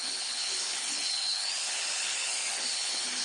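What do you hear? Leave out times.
Belt grinder running, its abrasive belt grinding the bevels of a battered axe head: a steady, loud high hiss with a whine that wavers up and down in pitch now and then.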